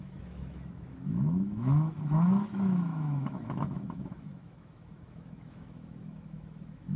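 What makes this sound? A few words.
car exhaust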